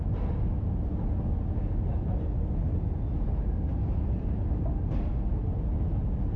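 Steady low rumble of a metro station, heard while riding an escalator, with a couple of faint brief clicks, one about half a second in and one later.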